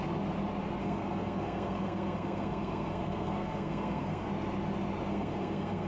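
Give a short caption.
Steady low mechanical hum of room background noise.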